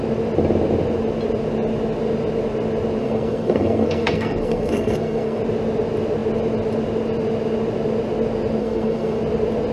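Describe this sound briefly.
Steel tools and a piece of steel angle handled on a steel workbench: a few light metal clinks and knocks scattered through.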